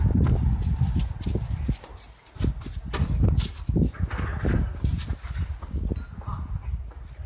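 Tennis rally: sharp knocks of a racket striking a tennis ball and the ball bouncing, among the player's footsteps on the court, spaced irregularly with a loud hit about three and a half seconds in. A low wind rumble on the microphone in the first two seconds.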